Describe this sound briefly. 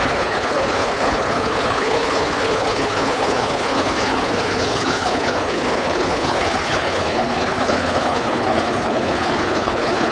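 Pack of street stock race cars running at racing speed on a dirt oval. Their engines blend into one steady, loud drone.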